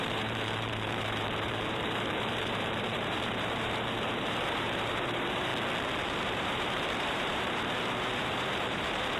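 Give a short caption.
Loud, steady wind rush over the microphone of a small camera mounted under an aircraft's wing in flight, with a low drone from the aircraft's motor and propeller.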